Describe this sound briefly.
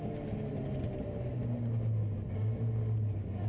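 Inside the cabin of an Opel Astra GSI 16V rally car.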